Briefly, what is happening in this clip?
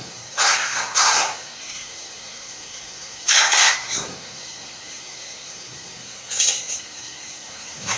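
Aluminium steamer pot and lid clattering in short bursts, about half a dozen times, over a steady low hiss.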